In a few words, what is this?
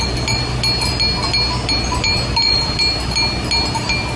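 cowbell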